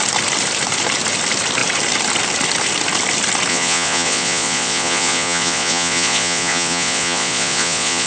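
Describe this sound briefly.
Rushing water of a mountain river, a steady, even wash of noise.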